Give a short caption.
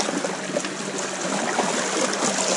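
Sea water washing and trickling around shoreline rocks: a steady, crackling wash with many small ticks.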